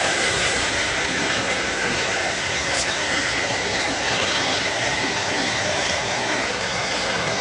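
River water flowing, a steady rushing hiss, with a few faint clicks scattered through it.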